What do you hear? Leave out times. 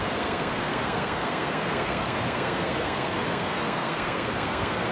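Steady rushing of a river.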